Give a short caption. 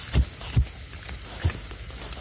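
A steady, high insect chorus, with several dull thuds as a metal digging blade is jabbed into the earth around termite mushrooms.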